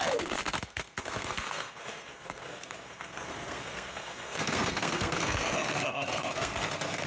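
A string of firecrackers going off in a long, rapid, irregular crackle of pops.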